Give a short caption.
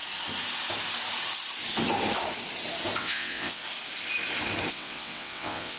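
PP bottle making machine running: a steady hiss of compressed air from its pneumatic cylinders.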